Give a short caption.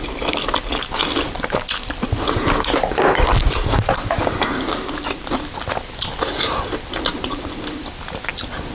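A person eating spicy kimchi with rice: crunchy biting and chewing.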